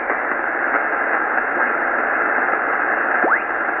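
Shortwave band noise hissing from a Yaesu ham transceiver's speaker as it is tuned across the band. About three and a half seconds in, a brief whistle climbs quickly in pitch as a signal is tuned past.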